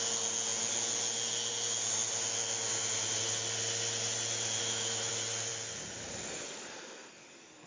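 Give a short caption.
Large 6-inch random-orbit sander running steadily as it sands a flat wooden workbench top.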